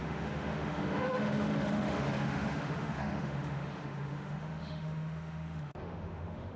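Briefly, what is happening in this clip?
A steady low droning hum with several held tones that shift slightly in pitch now and then.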